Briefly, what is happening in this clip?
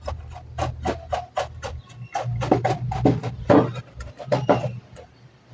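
Irregular metallic clicks and knocks as a nut is fitted and tightened by hand under a gas stove's burner, with parts of the stove's sheet-metal frame knocking against each other.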